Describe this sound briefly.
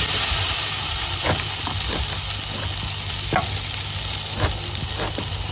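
Chili-marinated pork loin chop sizzling on the wire grate of a charcoal grill: a steady hiss with a few sharp pops.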